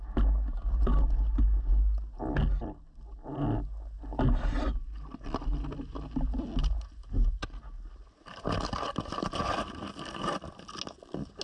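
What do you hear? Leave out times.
Underwater sound through a speargun-mounted camera: irregular knocks and scraping as the gun, shaft and line are worked against the rock to pull a speared grouper free, over a steady low rumble of water.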